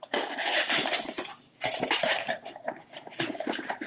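Rustling and crinkling of packaging as a small box is opened and the device inside is handled, in irregular bursts.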